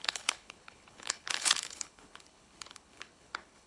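Product packaging crinkling and rustling as it is handled, in scattered short crackles with a denser patch just before the middle.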